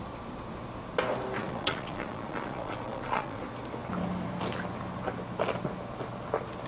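Two-week-old Cairn Terrier puppies suckling at their mother: faint wet smacks and clicks, scattered irregularly, starting about a second in.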